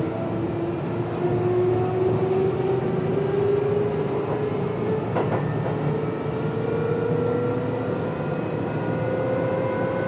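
Kintetsu 8600 series electric train running: the whine of its traction motors and gears rises slowly in pitch as it gathers speed, over a steady rumble of wheels on rail. A single sharp knock comes about halfway through.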